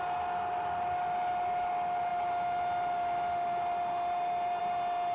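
A Brazilian radio commentator's long, held 'gooool' goal shout on one steady high note that sinks very slightly, over a steady background hiss.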